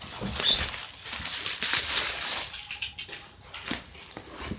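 Plastic bubble wrap being handled and pulled apart, crinkling and rustling irregularly.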